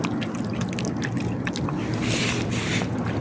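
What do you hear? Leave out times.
Small elderly dog licking and chewing soft food from a person's palm: faint, scattered small clicks of mouth sounds over a low steady hum.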